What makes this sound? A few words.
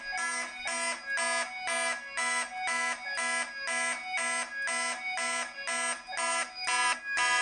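fire alarm horn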